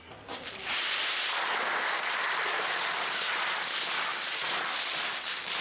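Loud, steady sizzling and crackling as a basketful of wet river snails is tipped into a hot wok. It starts about half a second in and eases slightly near the end.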